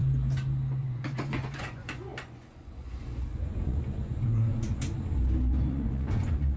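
A vehicle running, heard with a steady low hum, scattered clicks and rattles; the hum fades about two and a half seconds in, then picks up again.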